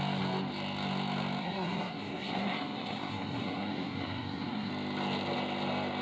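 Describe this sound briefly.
A small homemade forage chopper, driven by an electric water-pump motor, runs with a steady hum while green leaves and stems are fed in by hand and shredded.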